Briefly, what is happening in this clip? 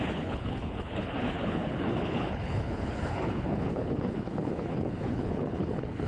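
Wind buffeting a helmet-mounted camera's microphone while riding a mountain bike: a loud, steady rumble throughout.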